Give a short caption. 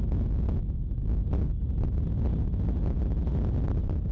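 Strong wind buffeting the microphone under a thunderstorm, a steady low rumble throughout.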